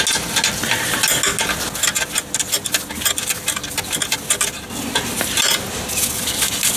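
Socket wrench with an 8 mm socket undoing the bolts of a Suzuki DR650's stock oil cooler guard: a run of quick, irregular metallic clicks and ticks.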